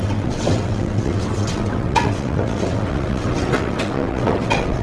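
Kitchen work sounds: a steady low hum with scattered clinks and knocks of pots and utensils, the sharpest about two seconds in and about four seconds in.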